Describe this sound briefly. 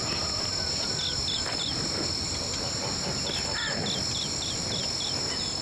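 Steady chirring of an insect chorus, several high shrill tones held on together.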